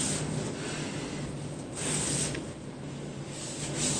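Cotton bed sheet rustling as gloved hands spread and smooth it over a mattress, in three soft swishes about two seconds apart.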